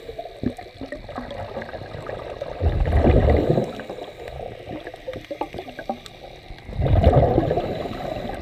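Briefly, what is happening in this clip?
Scuba regulator exhaust bubbles heard underwater.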